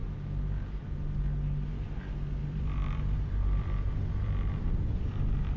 Feldberg - cable car
sounds of moving cable cars arriving and departing the station at the top of the hill. hum of the machinery and moving cables. although recorded on open space it sounds as if was recorded in a big hall.
Feldberg, Germany, 10 September 2014